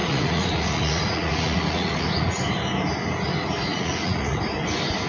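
Steady low background noise with faint, high chirps over it.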